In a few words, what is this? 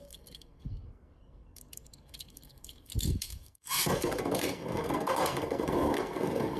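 spinning top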